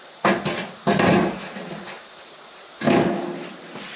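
Metal mesh spark-screen lid being set down onto a steel fire pit: a few clanks, the loudest about a second in and another near three seconds, each ringing briefly.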